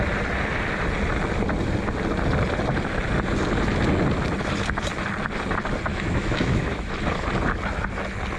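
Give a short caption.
Steady wind rushing over the microphone with a low, uneven rumble from travelling along a dirt trail.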